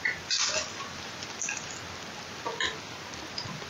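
Cardboard trading-card box of 2014 Totally Certified football being handled and opened: a few short, faint clicks and scuffs of cardboard, the sharpest about half a second in, with near silence between.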